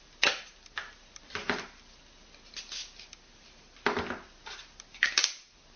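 A plastic spring clamp and small bottles being handled on a plastic cutting board: a series of about six short clicks and knocks, the loudest about three and a half seconds in.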